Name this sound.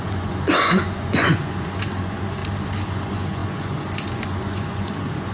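cough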